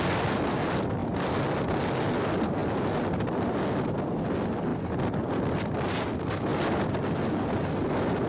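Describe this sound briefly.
Strong wind rushing over the microphone of a camera held above the roof of a moving Chevrolet D20 pickup, with the truck's engine and road noise running underneath. Loud and steady throughout.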